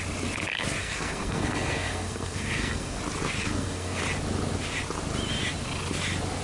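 House cat purring softly while its head is brushed with a rubber grooming brush, with soft strokes repeating, and a brief louder noise about half a second in.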